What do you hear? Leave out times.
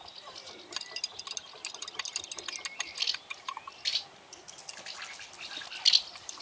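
Birds chirping in the background.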